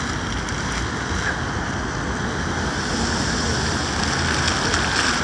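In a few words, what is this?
fountain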